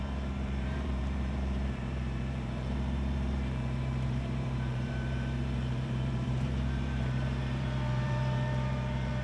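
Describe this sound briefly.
Kubota BX23S compact tractor's three-cylinder diesel running steadily under load while the backhoe works, with a hydraulic whine rising and falling now and then.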